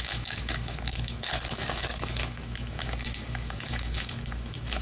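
Foil wrapper of a Yu-Gi-Oh! booster pack crinkling and tearing as fingers rip it open: a run of sharp crackles, loudest about one and a half seconds in, thinning out in the second half.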